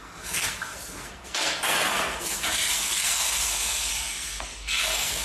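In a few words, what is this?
plaster trowel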